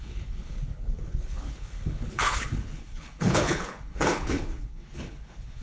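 Footsteps on bare wooden floorboards: a few irregular scuffs and creaks, the last with a low thud near the end, over a steady low rumble from the moving camera.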